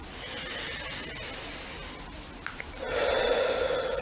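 A man breathing slowly during a counted meditation breath. After a few seconds of near silence and a faint click, a soft breath out through the mouth starts about three seconds in.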